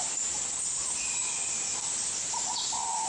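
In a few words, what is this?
bird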